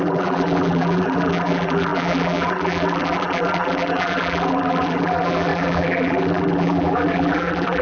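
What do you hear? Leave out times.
A field of IMCA modified dirt-track race cars running around the oval, several engines heard together, their pitches rising and falling.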